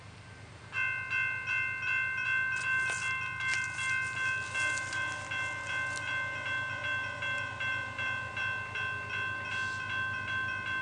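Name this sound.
crossing bell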